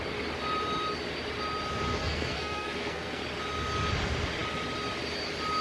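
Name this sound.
backup alarm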